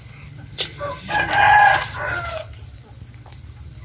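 A rooster crows once, faintly, starting about one and a half seconds in.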